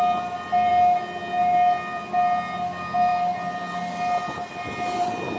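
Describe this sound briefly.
Gantry crane hoisting a heavy load on chains while its warning alarm sounds.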